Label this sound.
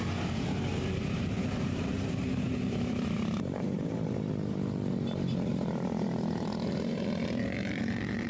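motorcycle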